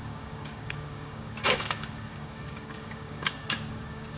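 Light clicks and knocks of the embroidery machine head being fitted onto its mounting: a pair about two seconds in, two faint ticks later, and a sharper knock near the end, over a low steady hum.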